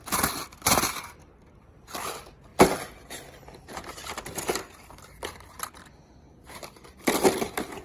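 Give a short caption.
Clear plastic blister packs of HeliCoil thread-repair kits crinkling and clacking against one another as a hand sorts through them in a toolbox drawer, in irregular bursts with short pauses.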